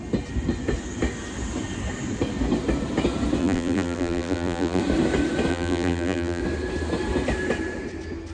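Izukyu 8000 series electric train passing close by, its wheels clacking over the rail joints, with a motor whine that rises slightly in pitch. The sound tails off near the end as the last car goes by.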